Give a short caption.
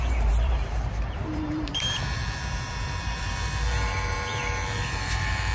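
Cordless electric dog hair clipper: a few plastic clicks as a guide comb is handled and fitted.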